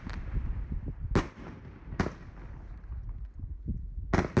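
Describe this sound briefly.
Jorge JW407 'The Legend' firework battery firing.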